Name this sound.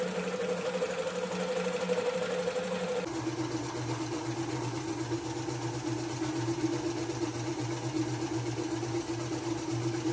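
spray gun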